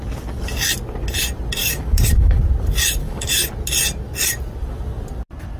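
A hardness-test file marked HRC 60 scraped across a knife blade's steel edge in about eight short strokes, roughly two a second. It checks whether the hardened blade is at least 60 HRC.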